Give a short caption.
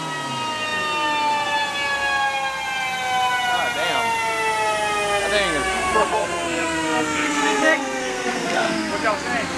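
Twin-turbocharged Ford Shelby GT350's 5.2-litre flat-plane-crank V8 making a full-throttle dyno pull at about 12 pounds of boost.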